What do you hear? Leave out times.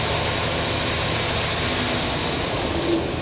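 A freshly built Yamaha 650 parallel-twin race engine firing up on its first start: a couple of small clicks.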